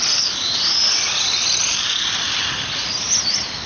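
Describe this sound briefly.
Several 1:8-scale electric RC racing cars lapping together. Their motors give high-pitched whines that rise and fall over and over as the cars accelerate and brake through the corners, overlapping one another.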